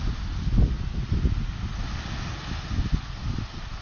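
Wind buffeting the microphone in uneven gusts, with the sea washing softly on the shore underneath.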